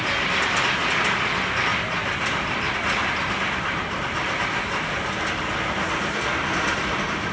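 Steel roller coaster train of Nitro, a Bolliger & Mabillard hyper coaster, running along its track: a steady rolling rumble with faint scattered clicks, holding an even level throughout.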